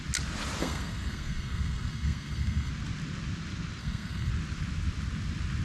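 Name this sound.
wind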